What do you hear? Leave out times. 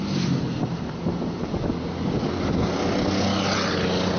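Small motorcycle engine running steadily under a rider, with wind thumping on the microphone.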